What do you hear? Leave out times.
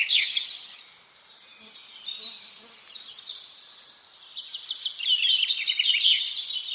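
Songbird singing.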